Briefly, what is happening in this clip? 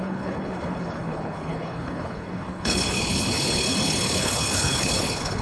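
Tatra K2YU articulated tram running along street track with a low steady hum over traffic noise.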